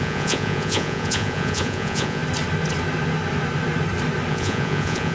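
Kitchen knife chopping green shiso leaves on a cutting board: a run of sharp taps, about two to three a second, thinning out in the second half. A low steady hum runs underneath.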